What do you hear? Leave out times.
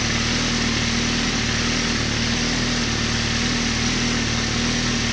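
Suzuki GSX-R sportbike's inline-four engine idling steadily through a Two Brothers aftermarket exhaust, at an even pitch with no revs.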